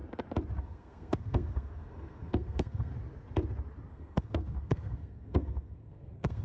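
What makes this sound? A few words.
fireworks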